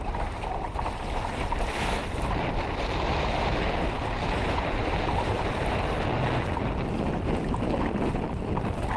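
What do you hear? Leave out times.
Strong wind buffeting the microphone, over water splashing and rushing along the hull of a kayak on choppy sea.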